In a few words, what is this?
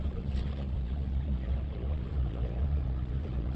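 wind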